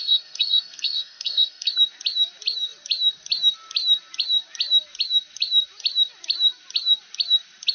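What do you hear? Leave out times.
Common tailorbird calling.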